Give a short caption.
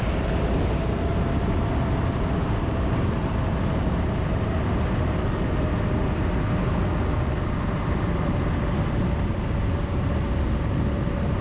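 KTM 1290 Super Adventure's V-twin engine running at road speed, with heavy wind rumble on the microphone.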